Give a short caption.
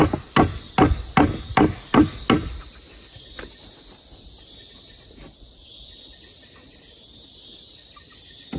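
Hammer nailing wooden boards together.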